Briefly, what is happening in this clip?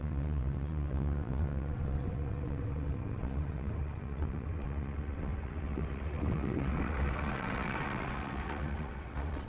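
Traffic noise from a car driving on a city street behind a diesel city bus.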